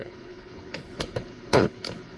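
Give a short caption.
Small metal tattoo-machine parts (cams and push bars) clicking and clattering as they are handled and set down, about nine sharp clicks at uneven intervals.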